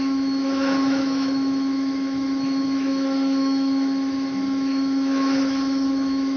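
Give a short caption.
CNC router spindle running with a steady hum while its bit cuts a plastic sheet.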